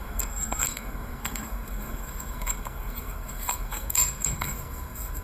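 Aluminium flashlight body tube being screwed onto the head of a Convoy M26C: light scraping of the metal threads and small clicks, with two sharp clicks close together a little past the middle.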